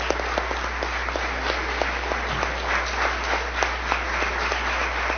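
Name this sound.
applause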